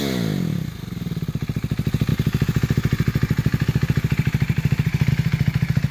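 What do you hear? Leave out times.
2017 KTM 390 Duke's single-cylinder engine running through a Leo Vince slip-on exhaust with a de-catted mid pipe, stationary.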